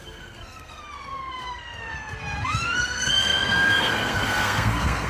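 Police siren wailing: its pitch falls slowly for about three seconds, then sweeps quickly back up and holds high. A low vehicle rumble grows louder beneath it toward the end.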